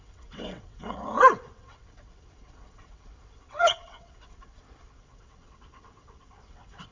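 Dogs barking and yelping in rough play: a short yelp, then a louder, longer bark that rises and falls in pitch about a second in, and one sharp bark near four seconds.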